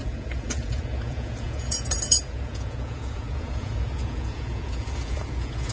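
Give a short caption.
Steady low rumble of an idling diesel truck engine.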